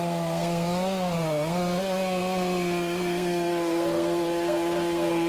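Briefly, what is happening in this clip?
Two-stroke petrol chainsaw at full throttle, its chain cutting through a poplar trunk with a steady high engine note.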